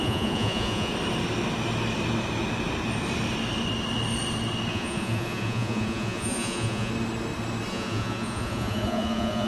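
New York City subway train running on a track in the station: a steady low rumble with thin, high wheel squeals that come and go over it.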